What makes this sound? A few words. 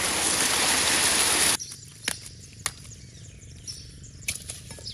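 fish in pan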